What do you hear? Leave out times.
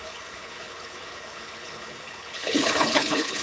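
Toilet flushing.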